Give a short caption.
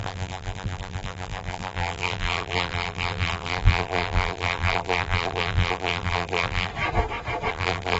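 Steel chisel bevel rubbing on a 500-grit sharpening stone, held in a Sharp Skate honing guide and pushed back and forth in quick, even strokes. The steady, faint scraping is the grinding that squares the bevel and raises a burr.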